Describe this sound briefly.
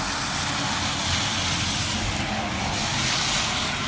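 Steady rain falling and dripping on a wet street.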